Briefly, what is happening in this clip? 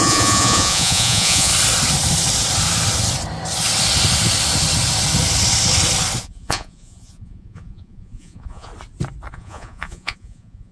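Wood lathe running while a chisel cuts a turned wooden handle.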